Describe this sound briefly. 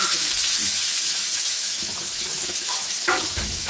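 Chopped onions sizzling as they hit hot oil in a kadai, starting suddenly. The frying hiss holds steady.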